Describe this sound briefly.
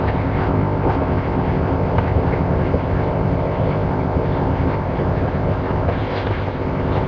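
Cruiser motorcycle running at a steady highway speed, its engine under a steady rush of wind on the microphone.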